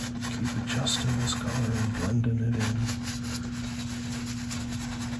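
Paintbrush scrubbing thin acrylic paint onto a stretched canvas in short strokes, a soft scratchy rubbing that is busiest in the first half, over a steady low hum.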